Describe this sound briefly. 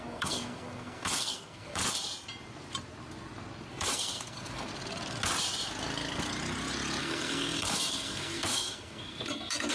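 Butcher's cleaver striking beef on a wooden chopping block: about seven sharp chops at irregular intervals, over steady background noise.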